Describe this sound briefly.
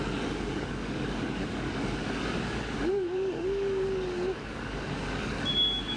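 Large vehicle engine running steadily on a bus lot.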